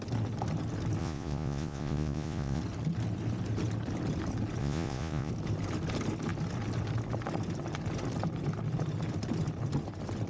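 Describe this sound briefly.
Electric bike riding over rough dirt ground: a steady low hum and rumble from the bike and its tyres, broken by frequent rattles and knocks as it jolts over the bumps.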